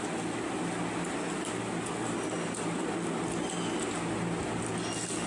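A steady low hum, with scattered faint clicks and wet smacks of eating by hand: fingers mixing watered rice and chicken curry on steel plates, and chewing.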